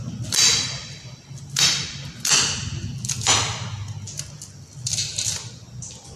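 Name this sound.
knife cutting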